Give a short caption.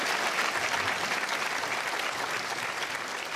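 Audience applauding.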